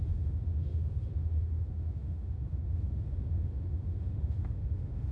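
Airliner cabin noise during the takeoff roll: the jet engines and the wheels on the runway make a steady, loud low rumble.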